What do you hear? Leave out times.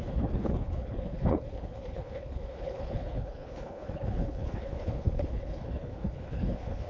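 Boosted electric longboard riding on asphalt: a steady wheel rumble under heavy wind buffeting on the microphone, with a faint motor whine that rises and falls with speed.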